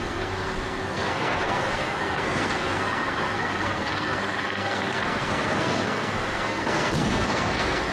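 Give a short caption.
Cat hydraulic excavators running steadily as their demolition shears tear into the steel frame and walls of a building, with crashes of falling debris.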